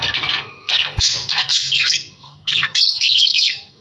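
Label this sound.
budgerigar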